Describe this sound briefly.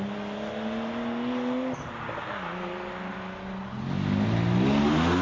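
Performance car engines revving hard, one clip after another. First a Nissan GT-R accelerates away, its engine note climbing and falling through the gears.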